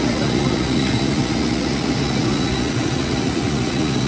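Steady running noise of a jet aircraft engine, a low rumble with a faint high whine held on one pitch.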